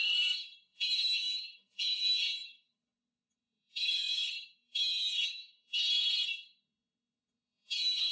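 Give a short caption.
Mircom (MGC) FH-400-RR fire alarm horn sounding in the temporal-3 (Code 3) evacuation pattern.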